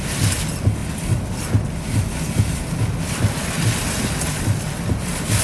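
Hurricane-force wind and driving rain on a vehicle, a rushing noise that swells and fades with the gusts. Under it runs a regular low thump about twice a second.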